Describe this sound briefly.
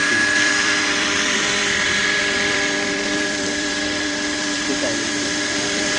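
Radio-controlled scale model helicopter flying low: the steady high whine of its drive running under the rotor's hum, holding an even pitch throughout.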